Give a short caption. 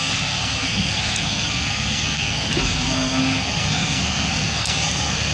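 Steady outdoor background drone.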